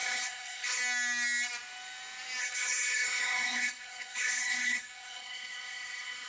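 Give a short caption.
Dremel rotary tool running at a steady high whine, grinding plastic off the upper tooth of a holster insert block's slide lock.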